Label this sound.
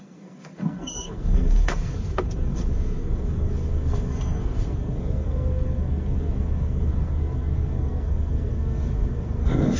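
truck engine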